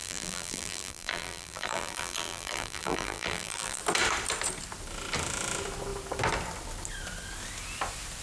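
Footsteps on a staircase: an irregular run of sharp knocks and clicks, thickest in the middle, then a single knock. Near the end comes a short high squeak that dips and rises again.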